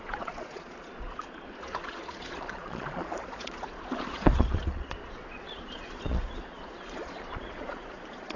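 Kayak on the water: sloshing and splashing with scattered knocks on the hull, and two low thumps about four and six seconds in.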